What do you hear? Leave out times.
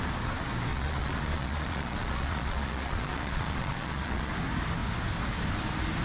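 Traffic on rain-wet city streets: a steady hiss of tyres on wet road with the low rumble of passing cars swelling and fading.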